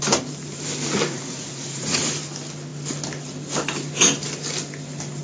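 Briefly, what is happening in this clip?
Dishes and food containers clattering and clinking as they are handled and packed into a bag.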